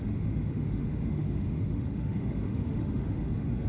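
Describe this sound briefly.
Steady in-cabin roar of a Boeing 737-800 on approach with flaps extended: deep engine and airflow rumble from its CFM56-7B turbofans, with faint steady whining tones above it.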